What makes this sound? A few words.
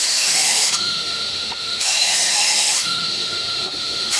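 table saw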